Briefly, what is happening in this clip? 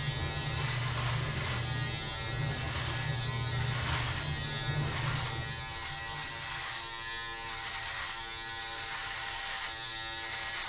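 Electric beard trimmer buzzing steadily while cutting through a full beard, with repeated short strokes as it passes through the hair.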